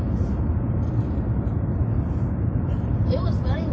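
Steady low road and engine rumble inside a moving car's cabin, with brief snatches of voices right at the start and near the end.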